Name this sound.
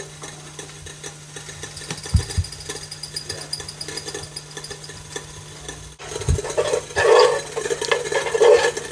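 spoon stirring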